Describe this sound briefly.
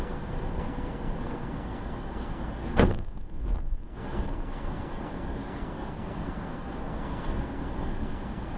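City bus under way: steady engine and road rumble heard from the driver's seat.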